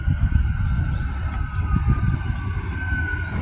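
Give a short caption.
4000 class electric multiple unit's traction motors whining as it runs into the station.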